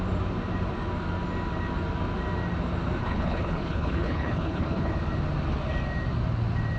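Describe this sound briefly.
Heavy trucks' diesel engines running at a steep hairpin bend, their pitch rising and falling.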